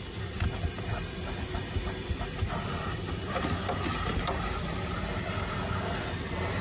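Steady hiss of falling rain, with a few light ticks and taps about half a second in and around three and a half to four and a half seconds in.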